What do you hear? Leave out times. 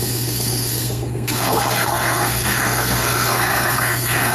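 Hypertherm 65XP plasma cutter on a CNC table, its arc hissing steadily as it cuts sheet steel.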